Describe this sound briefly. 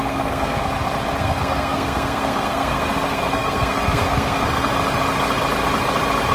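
Paccar 510 hp straight-six diesel engine of a DAF XF106 tractor unit idling steadily.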